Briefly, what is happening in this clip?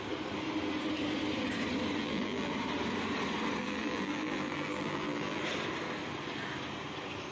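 A vehicle passing close by.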